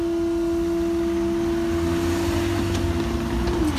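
Steady hum from the level crossing barrier mechanism as the barrier boom lowers, cutting off with a slight drop in pitch near the end once the barrier is down. A low rumble swells underneath in the second half.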